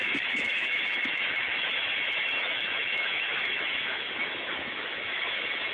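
Loaded coal train's hopper cars rolling steadily past: a continuous loud rolling noise with a steady high whine held over it.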